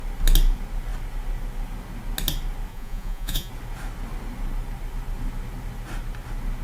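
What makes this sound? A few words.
computer mouse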